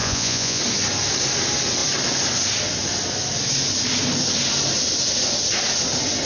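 Steady rubbing against a textured painted wall, under a constant high hiss.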